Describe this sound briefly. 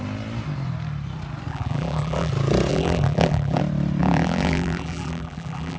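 Enduro dirt bike engines revving up and down as the bikes pass close by one after another.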